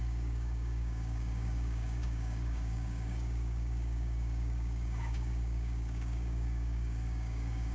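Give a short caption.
Kubota LX2610 compact tractor's three-cylinder diesel engine running steadily.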